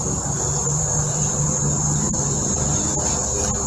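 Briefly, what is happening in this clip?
Crickets trilling in one steady, unbroken high-pitched chorus over a low steady hum, with a few faint clicks.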